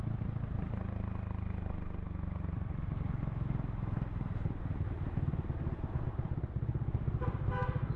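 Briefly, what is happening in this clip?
Yamaha XSR155's single-cylinder engine running under way, heard from the rider's helmet, its pitch rising and falling with the throttle. Vehicle horns toot.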